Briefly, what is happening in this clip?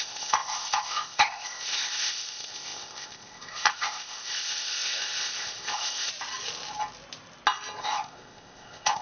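Green chillies sizzling in hot oil in a kadai while a metal spoon scrapes and clinks against the pan to scoop them out.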